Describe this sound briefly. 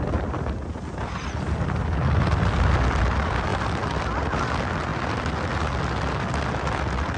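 Motorboat running at speed over open water.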